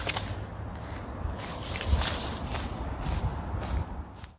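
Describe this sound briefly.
Footsteps along a dirt woodland path.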